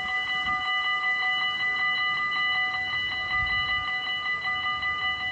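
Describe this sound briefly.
Level-crossing warning bells of a Dutch AHOB crossing ringing steadily and rapidly, the signal that a train is approaching and the barriers are coming down.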